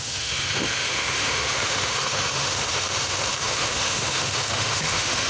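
Sliced onions, cashews and dried red chillies frying in oil in a metal pan: a steady sizzle that grows slowly louder as tomato sauce goes in, with a couple of faint clicks.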